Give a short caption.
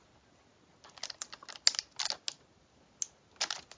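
Paper and small crafting tools being handled on a work table.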